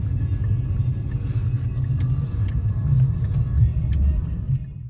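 Low, uneven outdoor rumble with a few faint clicks, cutting off about five seconds in.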